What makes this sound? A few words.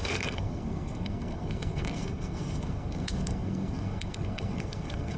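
cat eating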